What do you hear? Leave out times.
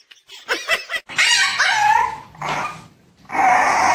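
Dogs whining and yipping in a string of short, high calls that rise and fall in pitch.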